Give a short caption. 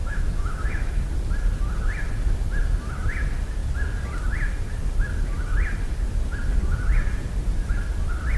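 Eastern whip-poor-will singing close by.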